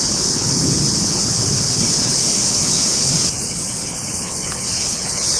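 Steady high buzzing chorus of summer cicadas in the garden trees, with a low rumble beneath it.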